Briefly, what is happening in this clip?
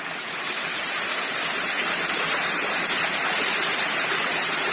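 Small mountain-stream waterfall cascading over layered rock ledges: a steady rush of water.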